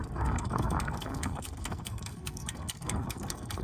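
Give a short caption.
Quick, irregular clicks from hands working a wrench at a tractor's diesel fuel injection pump, over wind rumbling on the microphone.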